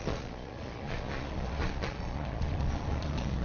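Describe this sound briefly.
A steady electrical hum inside a Tatra T4D tram car.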